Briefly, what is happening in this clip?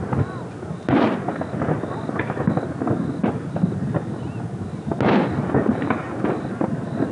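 Distant aerial fireworks shells bursting.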